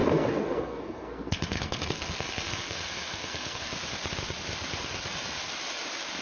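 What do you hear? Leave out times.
A 500-gram, 59-shot consumer firework cake firing.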